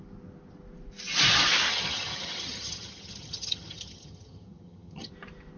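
A water-filled steel air tank held at about 350 psi is let down as its valve is opened. About a second in there is a sudden loud hiss and spray that fades away over about two and a half seconds. A few small clicks follow.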